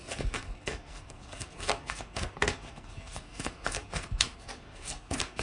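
A tarot deck being shuffled overhand, the cards ticking and slapping against each other in an irregular run of a few clicks a second.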